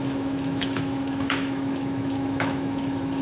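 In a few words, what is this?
multimeter probes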